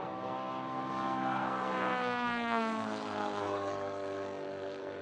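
Gasoline engine and propeller of a large-scale R/C P-47 Thunderbolt model airplane flying past: a steady engine drone whose pitch drops in the middle as the plane passes.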